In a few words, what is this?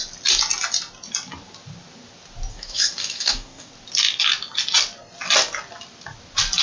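card pack wrapper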